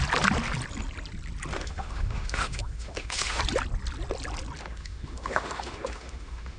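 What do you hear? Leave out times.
Double-bladed kayak paddle strokes: the blades dipping, swishing and splashing in uneven bursts, with water dripping off them.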